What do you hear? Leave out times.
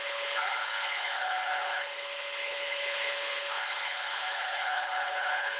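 End mill trochoidal-milling a titanium blisk on a CNC machining centre, over a steady hiss of through-tool liquid-nitrogen and MQL coolant and a steady whine.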